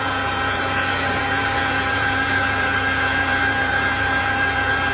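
CNC milling machine with an end mill cutting an aluminium part: the spindle and cut make a steady whine, with chips being thrown off.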